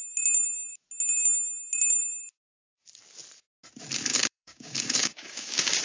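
A high bell-like chime rings four times in two pairs, each ring fading away, marking a sponsor's parachute gift dropping in. From about two and a half seconds in come four short rustling noises, the last one the longest.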